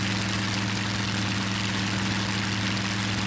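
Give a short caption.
Bristol Hercules fourteen-cylinder sleeve-valve radial engine running steadily on its test stand.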